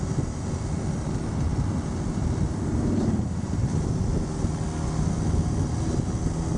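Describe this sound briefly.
Cruiser motorcycle engine running at road speed, with heavy wind rush on the helmet-mounted microphone.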